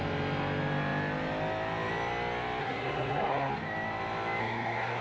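Apollo IE's naturally aspirated V12 engine revving hard under full acceleration, heard from inside the cabin. The pitch climbs steadily, drops briefly about four seconds in at a gearshift, climbs again, and begins to fall near the end as the driver lifts off.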